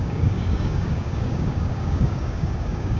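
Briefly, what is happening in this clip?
Steady rush of air across the microphone during paraglider flight.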